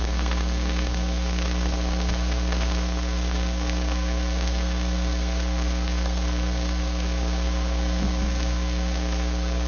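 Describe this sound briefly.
Steady low mains hum and buzz from an idle bass amplifier rig with no notes being played.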